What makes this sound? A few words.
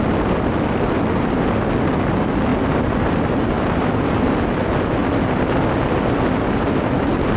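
jet boat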